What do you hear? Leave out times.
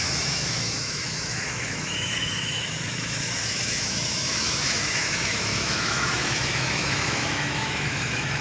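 Road traffic passing on wet asphalt: cars and motorcycles driving by with engines running and tyres swishing through the water on the road.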